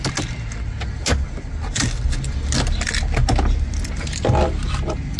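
A bunch of car keys on a ring, with a Mercedes key fob, jangling, with a series of sharp clicks as the fob is handled at the dashboard ignition slot. A low steady hum runs underneath.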